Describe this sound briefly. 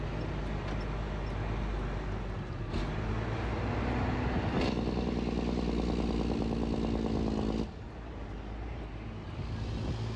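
Heavy dump truck's diesel engine heard from inside the cab while driving, running under load.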